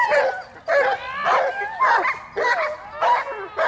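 A young dog barking in quick, high-pitched barks and yips, about two a second, as it is agitated by a helper during protection training.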